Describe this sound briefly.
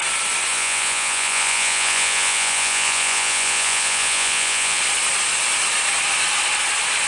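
Band sawmill blade ripping a large mahogany log into boards: a steady, even noise of the saw running through the wood without letup.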